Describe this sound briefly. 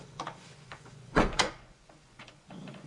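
A wooden door being handled and opened: a run of knocks and clacks.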